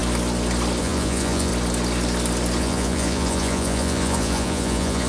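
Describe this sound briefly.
Turtle-tank water filter running: a steady trickle and pour of water with a low, even hum underneath.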